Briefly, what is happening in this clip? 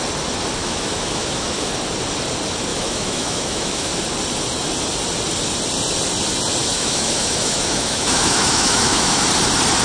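Rushing whitewater of a rocky mountain creek and waterfall, a steady noise of churning water.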